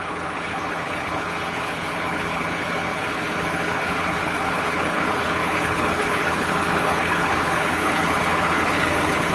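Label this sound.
tractor engine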